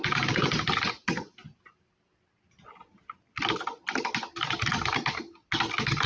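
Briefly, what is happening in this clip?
Rapid typing on a computer keyboard in two runs.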